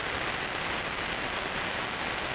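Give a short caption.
Steady hiss of static, even and unchanging, with no motor or wind sound in it: the empty audio channel of an analog FPV video receiver.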